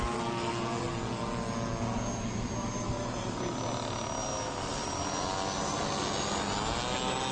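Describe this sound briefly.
Radio-controlled model aircraft engines running: a model turbine jet's thin high whine mixed with the buzzing note of a propeller model flying overhead.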